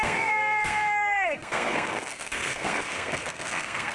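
Diwali fireworks and firecrackers crackling and popping in a dense, continuous stream. For about the first second and a half a long high-pitched held note sounds over them, then drops away in pitch.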